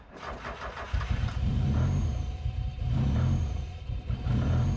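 Mazda Miata 1.8 L VVT four-cylinder cranking on the starter, catching about a second in, then running with a loping, surging note that swells and falls back roughly every second and a half. The engine has a big aftermarket cam, and the builders say it runs lean, blaming the injectors.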